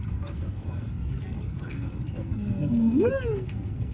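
A man humming with his mouth full while eating: one short 'mmm' held low, then swooping up and back down in pitch, near the end. Under it runs a steady low outdoor rumble.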